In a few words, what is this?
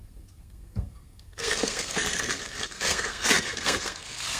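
plastic bag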